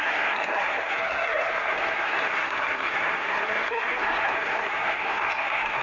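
Audience applauding steadily, with scattered cheering voices.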